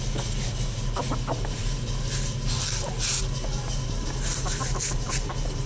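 Desi chickens clucking softly in short calls, with a few brief hissy, scratchy noises around the middle and later on.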